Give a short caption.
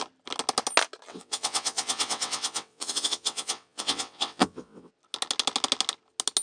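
Hammer striking a steel punch held against the rusty cast-iron body of an old Wright screw hoist, working seized parts loose during disassembly.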